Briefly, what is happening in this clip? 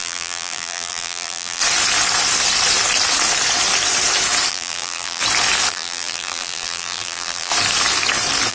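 Hot oil in a kadai frying a tempering of dal, dried red chillies and green chillies, with chopped onion going in early on; a steady sizzling hiss with small crackles throughout.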